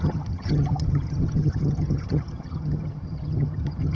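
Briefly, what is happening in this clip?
Wind buffeting the microphone in irregular gusts over choppy water lapping around a small fishing craft.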